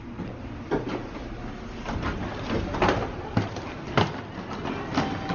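Wheels of a hard-shell rolling suitcase running over a stone-tile floor and onto a metal entrance grate: a rolling rumble broken by irregular sharp clacks as the wheels cross joints and slats.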